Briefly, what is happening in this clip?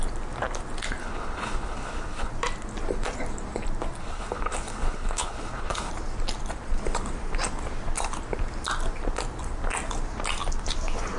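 Close-up chewing of a Krispy Kreme doughnut with a crunchy chocolate crumb topping: soft, moist chewing broken by many sharp, irregular crunches.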